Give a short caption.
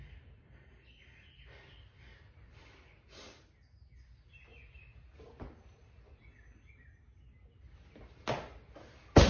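A loaded barbell being lifted and dropped on a concrete floor.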